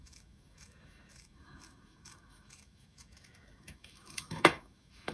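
Small scissors snipping through felt, cutting out a tiny door shape freehand: a run of quiet snips, with a few sharper cuts about three and a half to four and a half seconds in.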